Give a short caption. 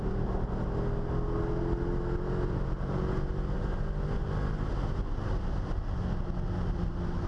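Corvette V8 with an aftermarket camshaft, heard from inside the cabin at track speed: the engine pitch climbs in long pulls and falls back between them, several times over, under steady wind and road noise.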